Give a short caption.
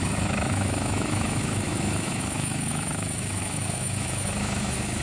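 AgustaWestland AW139 twin-turbine helicopter lifting off and climbing away, its rotor and a steady high turbine whine running loud throughout.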